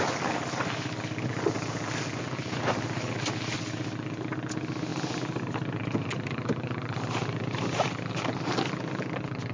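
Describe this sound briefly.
A small engine running steadily, with the rustle and clatter of a tent groundsheet and tent poles being handled over it.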